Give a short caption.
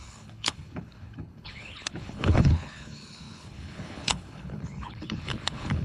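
Shimano Antares DC MD baitcasting reel being cranked on a retrieve: a faint whirring gear hum with sharp clicks, and a few louder low knocks of handling.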